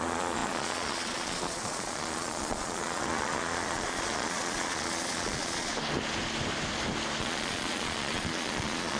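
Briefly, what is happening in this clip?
Vehicle engine running steadily as it drives through water, with the constant rush and splash of water thrown up against the body.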